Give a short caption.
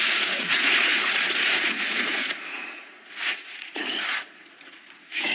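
A boxing-glove punch lands with a sharp smack.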